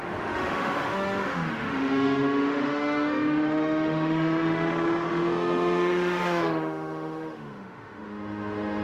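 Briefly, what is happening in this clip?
Air-cooled Volkswagen Beetle engine accelerating hard.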